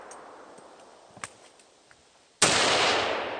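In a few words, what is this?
rifle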